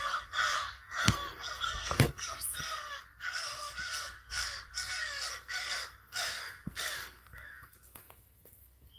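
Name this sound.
crow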